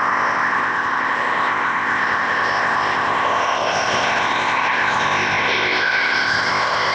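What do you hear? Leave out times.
Paramotor (powered paraglider) engine and propeller running overhead.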